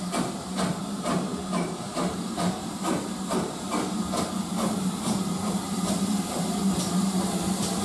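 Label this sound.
steam train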